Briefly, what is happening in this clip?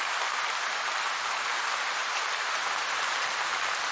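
Steady rain: a dense, even hiss of many drops with fine scattered ticks.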